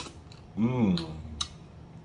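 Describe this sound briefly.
A person chewing turkey neck meat, with wet lip smacks and sucking sounds.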